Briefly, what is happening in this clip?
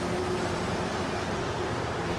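Metro Blue Line light rail train easing to a stop beside the platform: steady motor hum over rolling and rail noise.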